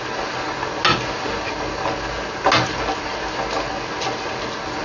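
Metal serving utensils clinking against the soup pot and serving bowl while beef rib soup is dished out: two sharp clinks about a second and a half apart.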